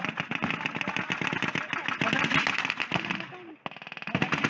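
Blank-firing guns in a mock battle: rapid, irregular shots and bursts, several a second, crackling on and off, with shouting voices among them. The sound drops out briefly about four seconds in, then the firing resumes.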